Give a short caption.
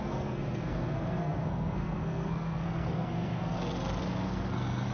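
Several race cars accelerating hard on the straight, their engine notes overlapping.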